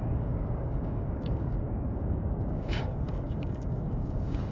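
Steady low rumble of wind and sea around a small canoe, with a few faint clicks, the clearest about three seconds in.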